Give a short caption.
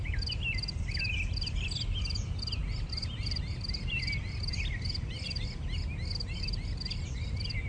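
Nature ambience: many small birds chirping.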